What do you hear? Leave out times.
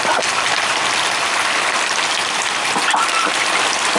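Domestic ducks dabbling and splashing in a muddy puddle, bills slapping and slurping at the water, with occasional short quacks over the steady run of water from a hose.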